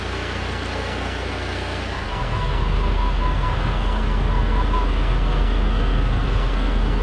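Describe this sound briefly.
An engine running steadily at low speed.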